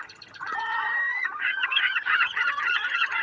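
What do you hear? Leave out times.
A flock of birds calling.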